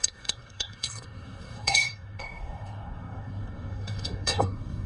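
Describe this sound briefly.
Small hard household items clinking and tapping as they are picked up and set down.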